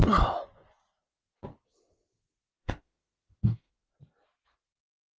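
Golf driver striking a ball off a plastic tee: a sharp, loud impact, then a second loud knock about half a second later. Four small, faint knocks follow over the next few seconds.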